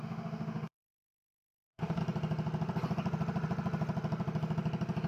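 Yamaha Mio Soul i 115 scooter's single-cylinder four-stroke engine idling with an even, rapid beat of about ten pulses a second. The sound cuts out completely for about a second, about a second in, then the idle resumes.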